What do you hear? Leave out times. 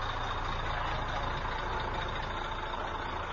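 Heavy diesel truck engine running steadily at idle, a low even rumble.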